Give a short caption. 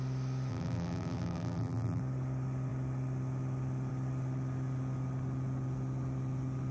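Piper Turbo Saratoga's turbocharged six-cylinder engine and propeller powering up for takeoff.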